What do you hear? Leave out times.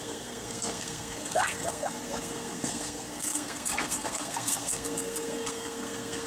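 Animals eating watermelon close to the microphone: a dog's wet chewing and crunching of a watermelon slice, dense sharp clicks.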